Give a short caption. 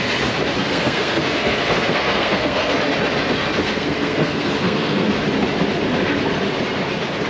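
Railroad cars rolling past at close range, wheels clattering over the rail joints.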